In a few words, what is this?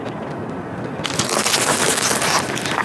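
food crushing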